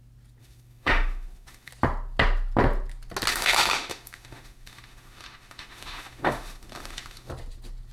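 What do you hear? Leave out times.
Tarot cards being shuffled by hand: scattered taps and knocks of the deck in the first part.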